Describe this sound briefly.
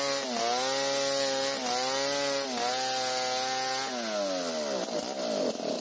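Two-stroke chainsaw ripping lengthwise along a bangkirai hardwood log at full throttle.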